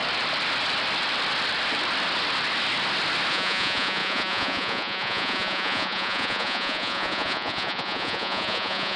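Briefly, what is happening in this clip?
Freezing rain falling in an ice storm, a loud, steady hiss that does not let up.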